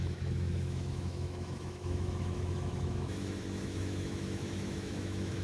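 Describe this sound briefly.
Boat's outboard motor running steadily under way.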